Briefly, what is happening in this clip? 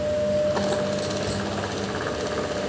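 Pan-tilt Wi-Fi security camera's small motors whirring steadily as its dome head swings and tilts through the power-on self-calibration sweep.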